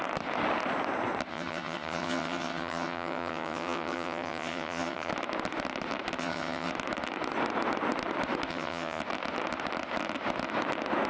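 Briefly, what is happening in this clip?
Aerial fireworks display: many shells bursting in quick succession, a dense, unbroken run of bangs and crackling.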